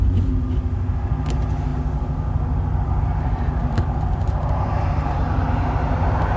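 Road traffic going by: a steady low engine hum, with tyre noise swelling near the end as a vehicle approaches. A few light clicks sound over it.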